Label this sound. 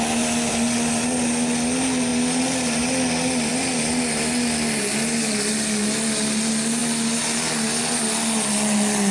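diesel truck engine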